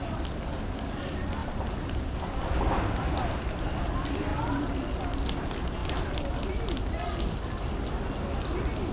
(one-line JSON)
{"title": "Gyumri, Arménie - Rain", "date": "2018-09-09 17:00:00", "description": "A quite strong rain, falling on a roof and after, seeping into the forest.", "latitude": "40.78", "longitude": "43.84", "altitude": "1535", "timezone": "Asia/Yerevan"}